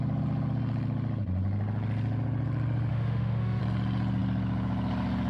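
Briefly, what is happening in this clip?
Holden VL Commodore V8 held at high revs through a burnout, its exhaust note loud and steady.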